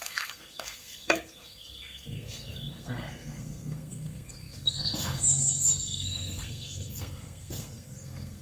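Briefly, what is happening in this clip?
Small birds chirping and singing.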